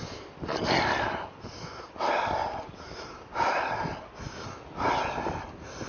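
A man breathing audibly through his open mouth as he walks, about five breaths, one roughly every one and a half seconds.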